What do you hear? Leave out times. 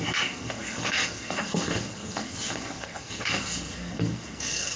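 Dough being kneaded by hand on a floured tabletop.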